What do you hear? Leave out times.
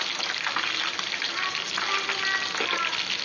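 Pieces of coated fish deep-frying in hot oil in a pan: a dense crackling sizzle throughout, with the occasional scrape of a utensil turning the pieces.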